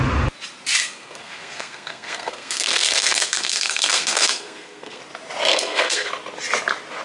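Paper gift wrapping crinkling and rustling as a package is handled and opened. The loudest stretch lasts about two seconds, starting about two and a half seconds in, and shorter rustles follow. At the very start there is a moment of outdoor wind and street noise, which cuts off abruptly.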